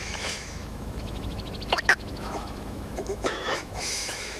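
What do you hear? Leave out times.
A man gagging and spluttering in disgust in several short bursts, after a mouthful of something foul.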